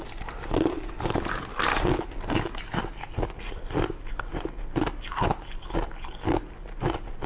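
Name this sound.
ice eating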